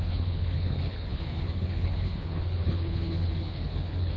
小琉球遊客中心, Hsiao Liouciou Island - in the Park
Outside the visitor center, Distant ship's whistle
臺灣省 (Taiwan), 中華民國